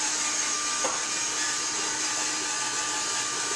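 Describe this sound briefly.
KitchenAid Commercial stand mixer running steadily, whipping egg whites for meringue.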